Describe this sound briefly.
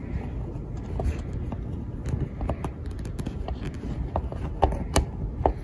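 Scattered small clicks and taps of hard plastic pump parts and rubber tubing being handled as the tubing and its rubber pieces are pushed back into a Roland CJ-500 ink pump.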